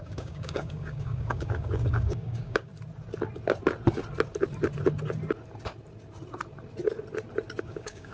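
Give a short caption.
Close-up biting and chewing of a brittle dark grey slab of eaten earth, giving dense, crisp crunches and crackles with short pauses between bites.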